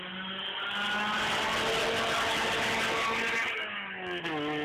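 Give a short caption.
Hill-climb race car engine accelerating hard, its pitch rising with a brief drop at a gear change.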